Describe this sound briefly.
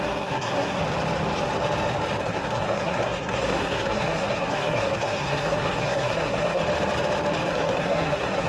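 A steady machine hum with a few held tones.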